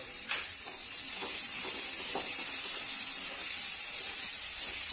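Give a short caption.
Potatoes and spice masala sizzling in a frying pan on a gas flame, stirred and turned with a spatula, with a few sharp utensil taps against the pan.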